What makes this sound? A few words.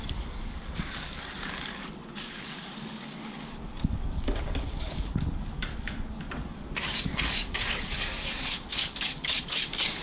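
scrub brush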